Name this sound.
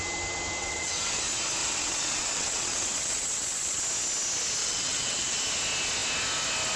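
table saw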